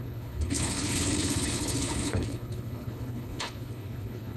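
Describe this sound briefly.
Industrial straight-stitch sewing machine: a steady low hum.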